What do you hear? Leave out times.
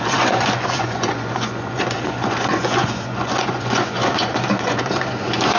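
Hands shifting two metal elevator hall station faceplates and their bundle of wires in a cardboard box: irregular rustling with sharp clicks and knocks.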